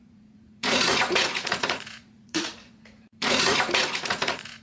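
Plastic LEGO Sonic speed sphere launcher being worked by hand, clattering in three bursts of rapid clicks.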